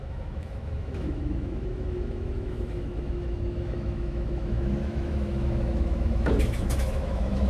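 Level crossing barrier machinery raising the booms: a motor hum that rises briefly, then holds steady for about five seconds and stops with a sharp clunk as the barriers reach the top. After it comes a lower, steady hum and road-vehicle noise.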